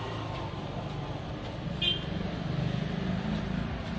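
A motor vehicle engine running close by, a steady low rumble that swells a little in the second half, with a short high-pitched beep about two seconds in.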